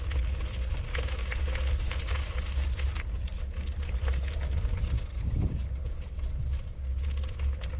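Wind buffeting the microphone: a continuous, uneven low rumble with crackling.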